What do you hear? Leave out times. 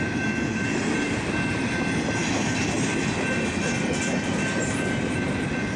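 Empty intermodal well cars rolling past on the rails, a steady rumble and clatter of wheels, with a steady high tone over it.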